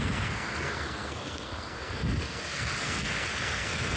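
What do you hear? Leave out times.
Wind buffeting a moving camera's microphone during a run: a steady rushing noise that swells and dips, with a few sharp ticks.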